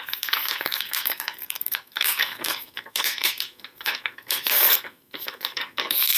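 A glossy magazine page being handled, folded and creased by hand: crinkling paper rustles in irregular bursts with short pauses.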